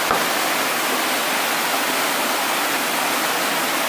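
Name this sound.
river water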